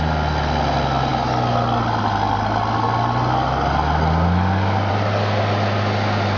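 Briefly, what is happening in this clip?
John Deere 7700 tractor's six-cylinder diesel engine running under load while driving a rotary power harrow, heard from inside the cab.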